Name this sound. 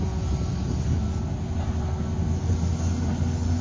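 crane engine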